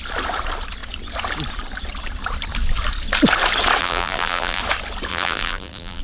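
Splashing and sloshing in shallow water as catfish are caught by hand, louder for a moment about three seconds in.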